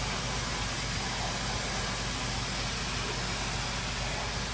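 Steady rush of water flowing at about 80 m³ through an open valve and the test bench's pipework, with a steady low hum underneath.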